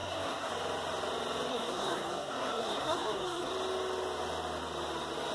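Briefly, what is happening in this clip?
Volkswagen Gol car engine being started.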